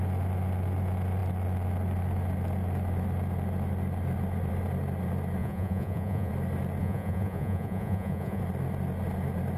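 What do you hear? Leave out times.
Airbike ultralight's engine and propeller running steadily in cruise flight: a constant deep hum with its overtones, holding one pitch without any change in power.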